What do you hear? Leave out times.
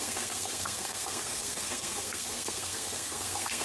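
Spicy curry broth boiling hard in an iron wok (kadai), a steady bubbling hiss with scattered small pops.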